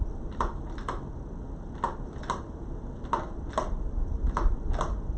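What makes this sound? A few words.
toy button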